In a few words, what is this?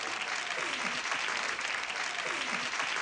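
audience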